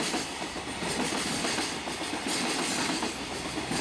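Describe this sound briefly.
A long freight train rolling past at speed, its wheels clacking over the rail joints in a steady, repeating rhythm of clickety-clack.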